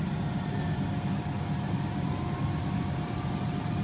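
Fire engine's diesel engine running steadily: a constant low drone with a faint, steady whine above it.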